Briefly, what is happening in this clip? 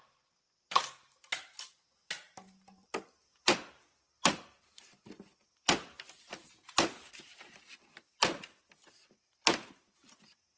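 Chopping.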